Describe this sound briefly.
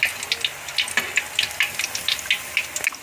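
Hot oil in a wok crackling and popping around potato and corned beef fritters deep-frying at the golden-brown, nearly done stage: rapid, irregular sharp pops over a faint sizzle.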